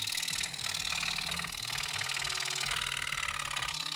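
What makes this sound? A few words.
scroll saw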